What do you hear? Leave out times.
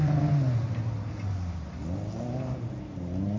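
Off-road 4x4 engine running at steady revs as it drives through a shallow river.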